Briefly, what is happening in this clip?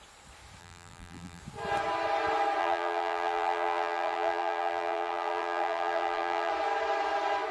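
Diesel freight locomotive's air horn blowing for the crossing.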